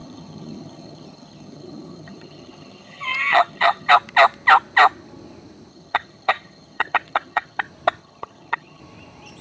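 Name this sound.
turkey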